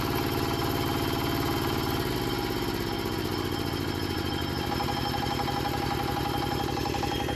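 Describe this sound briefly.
A soil-testing drill rig's engine starting up.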